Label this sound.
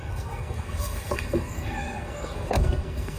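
car door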